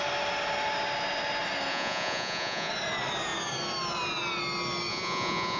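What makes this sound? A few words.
CNC router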